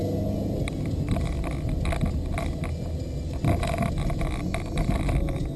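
A car being driven, heard from inside the cabin: a steady low engine and road rumble with scattered small clicks and rattles.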